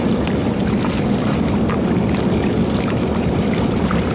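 Water splashing and trickling as swimmers move through a shallow, reedy lake pushing waterproof dry bags. The sound is steady, with small splashes scattered through it.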